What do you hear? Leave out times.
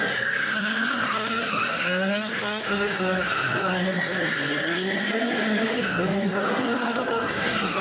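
Subaru Impreza rally car's turbocharged flat-four engine revving up and down again and again as the car slides through turns, with its tyres squealing.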